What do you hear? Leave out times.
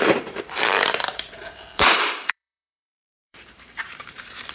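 Rubber balloons being handled, squeezed and cut open with scissors.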